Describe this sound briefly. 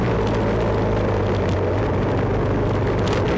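Motorcycle engine running close to the microphone at a steady road speed.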